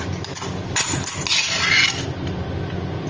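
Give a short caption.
A metal spoon scraping and clinking against a small steel tadka pan as leftover tempering is scraped out.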